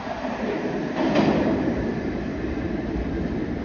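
New York City subway 6 train pulling out of the station and receding into the tunnel, a steady rumble of wheels on rail that is a little louder about a second in.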